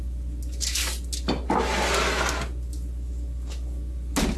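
Handling noise on a kitchen counter: a few light knocks about a second in, a scraping rustle lasting about a second, and one more knock near the end, over a steady low hum.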